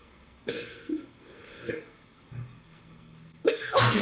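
A thick milkshake being drunk straight from a paper cup, with a few faint, short swallowing sounds. Near the end comes a sudden loud vocal outburst from the drinker.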